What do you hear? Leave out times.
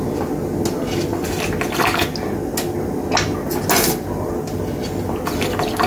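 Utensils clinking and tapping against a baking pan while jerk chicken pieces are basted, about a dozen sharp clinks at irregular intervals over a steady low hum.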